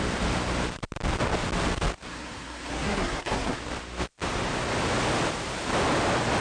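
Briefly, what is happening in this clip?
Electric pusher motor of a Multiplex EasyStar 2 model plane running with a steady hum under rushing air noise on its onboard microphone.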